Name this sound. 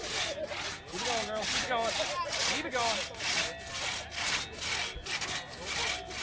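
crosscut saw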